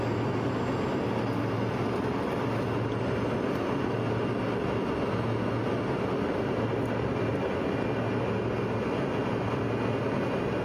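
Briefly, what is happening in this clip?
Steady airliner cabin noise: jet engine and airflow rumble.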